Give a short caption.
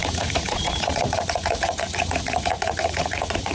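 Steel spoon beating eggs in a steel tumbler.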